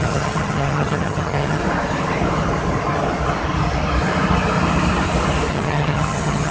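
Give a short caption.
Steady drone of a ship's engine machinery heard on the open deck.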